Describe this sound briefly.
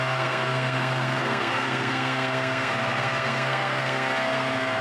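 Boat engine running steadily under way, a low hum over a steady rushing noise.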